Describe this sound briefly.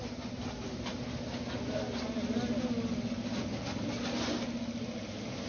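Pressure washer running with a steady hum, its water jet spraying over a car's body.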